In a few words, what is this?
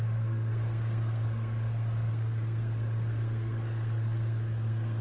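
boat engine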